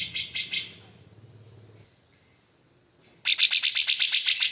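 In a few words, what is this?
bulbul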